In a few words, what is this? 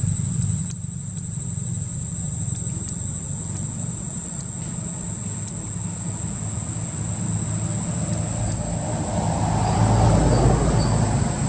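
insect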